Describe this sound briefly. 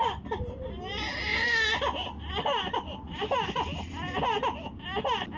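Infant fussing.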